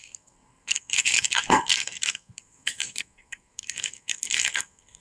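Thin plastic carrier bag rustling and crinkling in irregular bursts as it is pulled open around a paper takeaway box, starting about a second in and stopping near the end.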